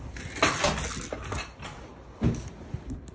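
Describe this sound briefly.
Scattered knocks and scraping of objects being handled and moved about.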